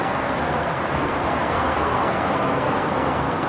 Paulista Avenue, Sao Paulo - São Paulo, Brazil - Av. Paulista
Paisagem Sonora da Avenida Paulista
Soundscape Paulista Avenue.
3 September, 21:30